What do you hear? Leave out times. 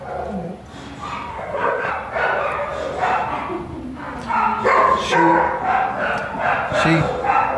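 A dog vocalizing in repeated short calls while its back is being stroked, a dog that is sensitive to being touched on the back.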